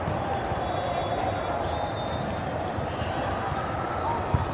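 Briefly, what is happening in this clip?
Indoor volleyball rallies in a large, busy hall: a constant hubbub of players' calls and spectators' voices, with sharp ball hits and short sneaker squeaks on the sport court.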